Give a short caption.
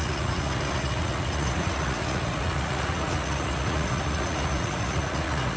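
Steady, loud machinery drone of refrigeration condensing units and fans running, with a faint steady whine above the hum.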